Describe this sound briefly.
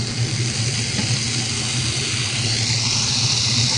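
Bacon strips sizzling on the hot ribbed plate of a preheated Tefal OptiGrill XL contact grill as they are laid on one after another.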